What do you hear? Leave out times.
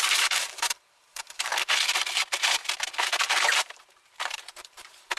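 Rustling and scraping of things being handled and moved, such as cloth and household items during tidying.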